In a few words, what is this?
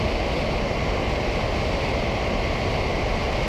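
UTV engine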